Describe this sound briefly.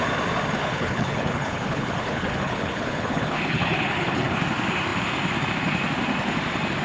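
CH-47 Chinook tandem-rotor helicopter running, a steady loud rotor and turbine noise.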